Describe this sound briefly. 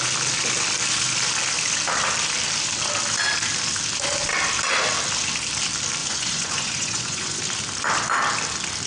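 Pieces of spice-braised (ungkep) chicken frying in hot oil in a wok, giving a steady sizzle.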